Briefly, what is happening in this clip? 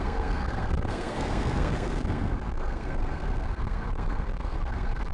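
Heavy wind buffeting the microphone on an electric bike at speed, over a steady whine from the Tuttio e-bike's motor, driven by a Fardriver controller well past its rated continuous power.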